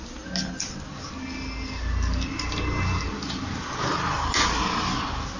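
A spatula stirring and pressing a thick, sticky coconut and condensed-milk mixture in a nonstick pan to break up lumps. It makes soft scraping with a few light clicks, and one sharp click about four seconds in.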